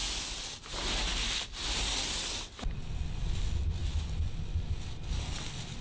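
Paint roller rolling on a wall, first in about three short passes with too little paint: a dry, sticky, hissy rasp that shows the roller needs dipping again. About two and a half seconds in, a well-loaded roller takes over, louder and wetter and smoother, the sound of enough paint going on.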